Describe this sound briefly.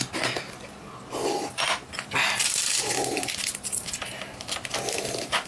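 People eating at close range: irregular chewing and crunching with crinkling and small clicks from handling food.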